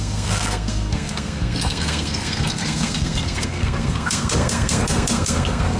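Water running briefly, followed by a gas hob's igniter clicking rapidly about seven times as the burner lights under the frying pan.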